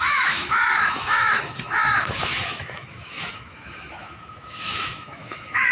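Crow cawing: four short harsh caws in quick succession, then one more near the end, with a single sharp click a little after the fourth caw.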